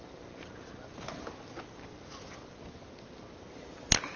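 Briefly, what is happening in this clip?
A Santa-shaped treat bucket knocking and clattering as kittens paw at it, push their heads inside and tip it over.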